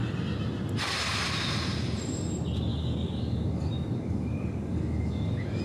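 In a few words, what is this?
exhale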